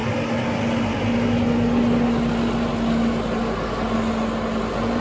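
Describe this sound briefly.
Hydraulic excavator's diesel engine running steadily with a constant hum.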